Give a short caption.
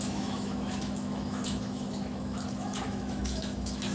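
Close chewing of deep-fried egg devils eaten by hand.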